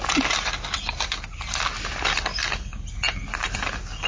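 Plastic toy food pieces being picked up and set down, making scattered light clicks and taps, with a brief rising vocal sound at the very start.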